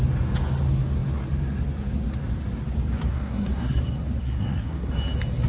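A steady low mechanical hum, like a motor running in the background, with a faint thin high tone coming and going in the second half.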